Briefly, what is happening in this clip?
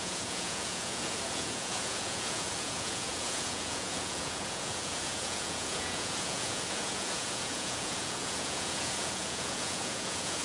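Steady rush of wind on the microphone and water streaming past a motorboat running across a lagoon, with a low motor hum underneath.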